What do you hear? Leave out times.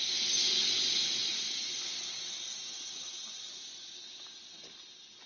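EF65 electric locomotive releasing compressed air from its air system.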